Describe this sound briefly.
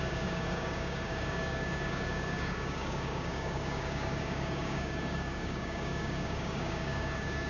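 Helicopter in cruising flight, heard from inside the cabin: a steady low rotor and engine drone with two thin, steady whining tones over it.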